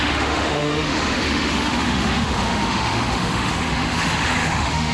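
Road traffic: cars driving past, a steady mix of engine and tyre noise with a couple of swells as vehicles go by.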